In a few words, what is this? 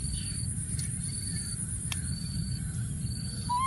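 monkey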